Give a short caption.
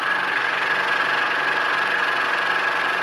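Vertical milling machine cutting along the edge of a metal bar with a 3/4-inch end mill.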